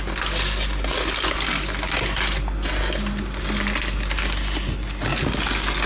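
Baking paper and aluminium foil crinkling and rustling in irregular bursts as hands press and roll pastry dough on a foil-lined tray.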